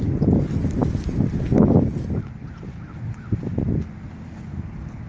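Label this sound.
golf club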